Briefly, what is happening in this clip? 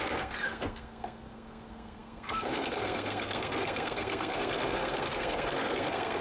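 Industrial lockstitch sewing machine with a binder attachment, sewing binding onto a garment edge in a fast, even stitching rhythm.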